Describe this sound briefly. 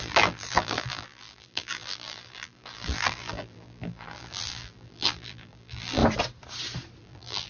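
Pages of a paper photobook being turned and handled.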